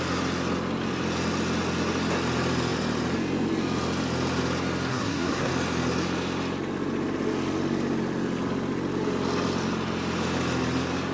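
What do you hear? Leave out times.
Kubota B2601 compact tractor's three-cylinder diesel engine running steadily under load.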